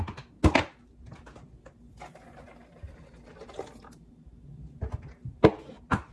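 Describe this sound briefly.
Kitchen handling sounds: scattered knocks, taps and clicks of utensils and containers on a counter, a few of them louder thunks, over a faint steady hum.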